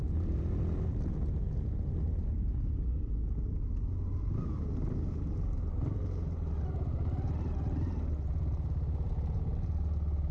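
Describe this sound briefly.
Single-cylinder motorcycle engine running steadily under way.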